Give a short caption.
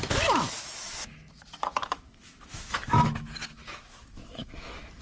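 Three loud whirring, hissing bursts of a power tool in quick succession, each winding down with a falling pitch.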